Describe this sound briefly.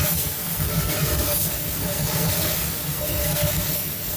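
Compressed air hissing from a DeVilbiss spray gun as it lays clear coat onto a car body, over the steady hum of the spray booth's ventilation.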